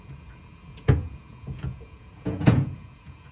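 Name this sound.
gas stove igniter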